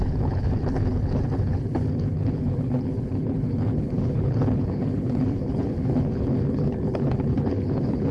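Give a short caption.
Steady road and tyre rumble from a bicycle being ridden, picked up through a handlebar-mounted action camera, with a few faint clicks and rattles from the bike.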